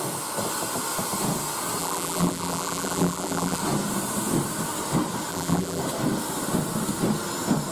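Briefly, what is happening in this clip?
GWR 64XX class 0-6-0 pannier tank steam locomotive pulling away with its train: a steady beat of exhaust chuffs with hissing steam, and the wagons rattling along behind.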